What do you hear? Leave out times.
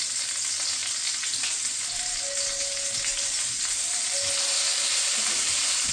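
Sausage links sizzling steadily in a frying pan.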